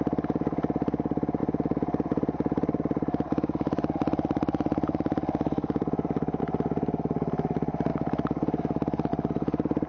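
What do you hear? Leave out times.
Enduro motorcycle engine running steadily at low, near-constant revs, its pitch dipping slightly a couple of times, with scattered light clicks and knocks over it.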